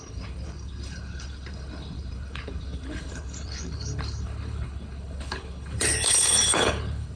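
A harsh metal-on-metal scrape with a ringing edge, lasting under a second about two-thirds of the way through, as an old bicycle's rusted handlebar stem is worked loose. Faint bird chirps and a low steady hum run underneath.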